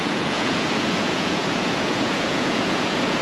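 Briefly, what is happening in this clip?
Stream water rushing and bubbling in full flow, a steady loud rush of water.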